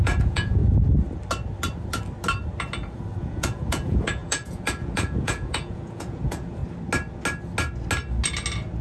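Blacksmith's hammer striking hot steel on an anvil: a run of ringing blows, about three a second with short pauses, that stops about eight seconds in.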